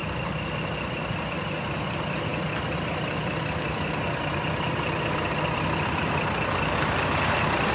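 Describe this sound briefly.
Scania R420 truck's diesel engine running steadily at idle.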